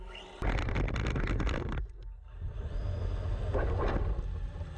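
Radio-controlled car driving over a dirt trail, heard through the camera mounted on it: a loud, rough rush of wind on the microphone and tyres on dirt. It comes in two bursts, with a short break about two seconds in.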